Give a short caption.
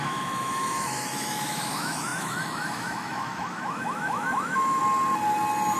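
Several fire engine sirens on an emergency run, growing louder as the trucks approach. A two-tone hi-lo siren alternates throughout, with slow rising-and-falling wails and bursts of fast yelping sweeps layered over it.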